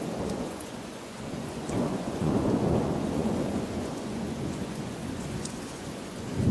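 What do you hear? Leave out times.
Thunder rolling several times over steady rain: long, low rumbles that swell and fade.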